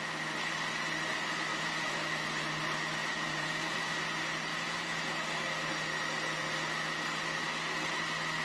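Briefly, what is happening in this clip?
Electric blender running steadily, blending strawberries and bananas in water.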